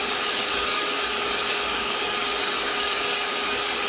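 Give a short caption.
Sunbeam stand mixer running steadily, its motor turning the beaters through cocoa and almond-flour batter in a stainless steel bowl: an even whir with a faint steady hum in it.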